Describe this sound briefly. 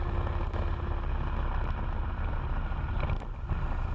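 Motorcycle riding at road speed, heard from an on-board camera: the engine runs steadily under heavy wind rumble on the microphone.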